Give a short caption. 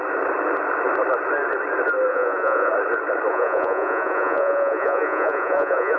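Hiss from a 27 MHz CB transceiver receiving in upper sideband, with a faint, barely intelligible voice of a weak station under the noise.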